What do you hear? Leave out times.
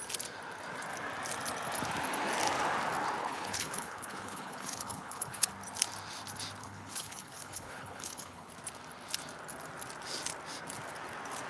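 Outdoor street sound while walking with a handheld phone: a scatter of small irregular clicks and jingles from handling and carried gear.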